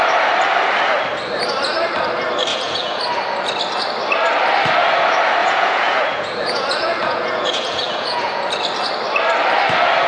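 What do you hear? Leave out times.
Basketball game sound in an echoing arena: indistinct crowd voices, with a ball bouncing on the hardwood court now and then.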